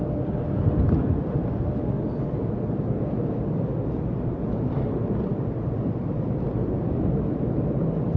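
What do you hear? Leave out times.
Steady low rumbling background noise of a large crowded hall, with a few faint knocks now and then.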